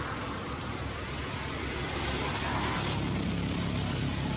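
A steady low engine rumble, like motor traffic, growing a little louder about two seconds in.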